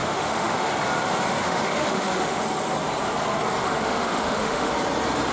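Cement mixer truck's diesel engine running as the truck drives past on a street, with steady road noise.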